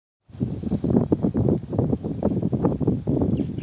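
Wind buffeting the phone's microphone: loud, irregular low rumbling gusts that start about half a second in.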